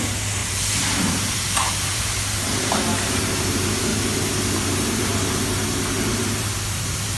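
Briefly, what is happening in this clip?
Robin RTG 200LH 2-inch water pump's small petrol engine running at a steady speed, with a constant hiss over it.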